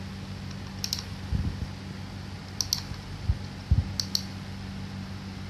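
Computer mouse buttons clicking in quick double clicks, three pairs spread over a few seconds. Under them is a faint steady electrical hum and a few soft low bumps.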